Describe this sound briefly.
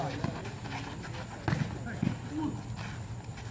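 A volleyball smacked by players' hands.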